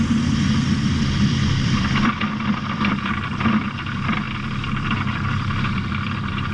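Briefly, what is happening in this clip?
Rans S7 light aircraft's engine and propeller running steadily as it rolls along a paved runway, with wind and rolling noise.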